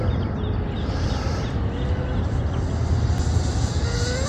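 Distant whine of an RC outrigger boat's Rocket 2968 brushless motor, rising in pitch near the end as the boat speeds up. A steady low rumble sits under it.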